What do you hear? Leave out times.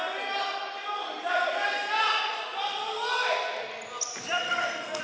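Futsal ball being kicked and bouncing on a wooden sports-hall floor, with players calling out to each other, all echoing in a large hall.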